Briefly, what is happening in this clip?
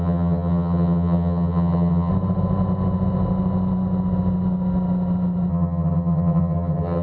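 Motorcycle engine running at a steady cruising speed along with road noise.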